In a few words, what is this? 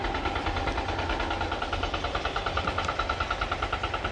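engine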